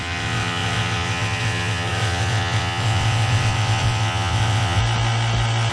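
Vacuum pump running with a steady hum, pulling a vacuum on a vacuum pot to draw the air bubbles out of mixed epoxy.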